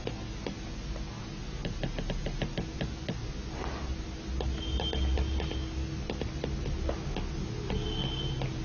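Marker pen writing on a board: a run of light taps and scratchy strokes, with a few short squeaks in the second half, over a faint steady hum.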